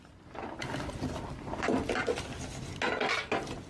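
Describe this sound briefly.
Clanks and knocks of a small steel tent wood stove being worked by a gloved hand: the firebox door unlatched and swung open, the fire tended, and the door shut and latched again. Many separate sharp metallic knocks, some briefly ringing.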